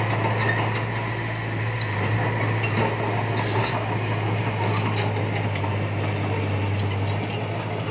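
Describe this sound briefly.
Heavy diesel construction machinery running steadily with a low engine drone, with scattered metallic clinks and knocks over it.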